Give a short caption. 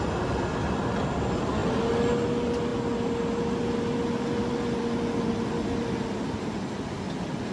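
Self-propelled potato harvester and tractor running while lifting potatoes: steady heavy engine noise with a hum whose pitch shifts a few times.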